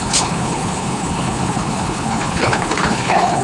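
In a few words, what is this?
hardening machine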